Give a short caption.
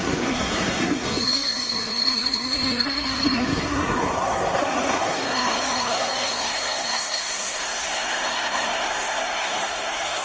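Trains running through the station at close range: a yellow rail service vehicle hauling an old green coach rolls past, its wheels rumbling over the track.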